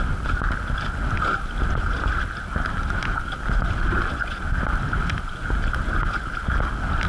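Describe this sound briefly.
Kayak being paddled down a shallow creek, heard from the deck: a steady rush of moving water with irregular knocks and splashes from the paddle strokes, and low wind rumble on the microphone.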